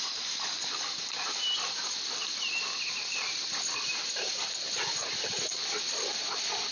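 Dogs running through tall grass: scattered rustling with a few faint, short dog sounds, over a steady faint high-pitched tone.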